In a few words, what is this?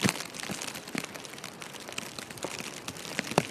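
footsteps in snow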